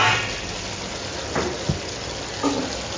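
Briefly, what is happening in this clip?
Metal spatula stirring chicken pieces in a metal pan, with short clinks and scrapes against the pan over a faint sizzle of the chicken frying.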